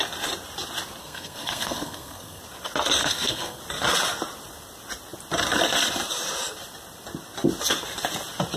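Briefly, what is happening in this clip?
A cassette tape's plastic case and folded paper inlay card being handled and unfolded: faint, intermittent rustling of paper with a few small plastic clicks.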